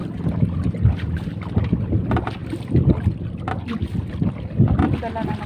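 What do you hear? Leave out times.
Engine of a wooden outrigger boat running with a steady low hum, with voices talking over it and a few knocks.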